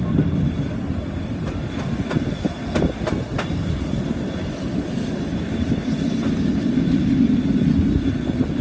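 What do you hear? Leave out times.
Passenger train carriage running on the rails.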